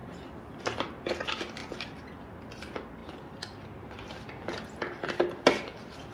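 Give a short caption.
Angel oracle cards being shuffled and fanned by hand.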